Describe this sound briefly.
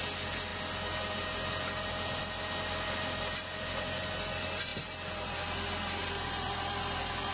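Kirpy asparagus harvester running: a steady engine drone carrying several constant tones, over a continuous rushing, rattling noise from the working machinery.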